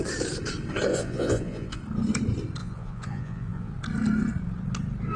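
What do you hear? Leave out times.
Close-miked chewing of food eaten by hand.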